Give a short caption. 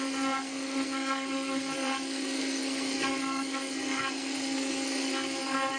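Haas SR-100 CNC router's spindle running steadily while its engraving bit cuts a grid pattern into a wooden strip.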